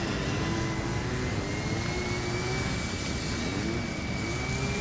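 Twin jet engines of a large radio-controlled A-10 Warthog model running as it taxis: a steady high whine over a rushing noise, stepping up slightly in pitch about two seconds in.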